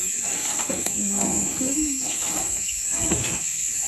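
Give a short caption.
Steady, high-pitched drone of insects singing in the riverside vegetation, with faint voices in the background.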